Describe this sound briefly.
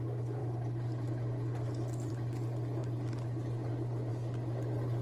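Whirlpool direct-drive top-load washing machine in its spin cycle: the motor hums steadily as the basket spins, with water rushing through the drum and drain.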